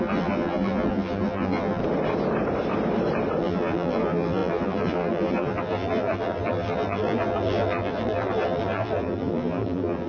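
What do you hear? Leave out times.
Grain mill machinery running: pulleys and drive shafts turning, with a dense steady clatter over a low hum.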